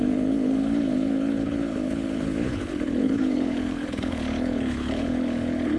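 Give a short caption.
Vehicle engine running continuously under varying throttle as it is driven, its note wavering up and down.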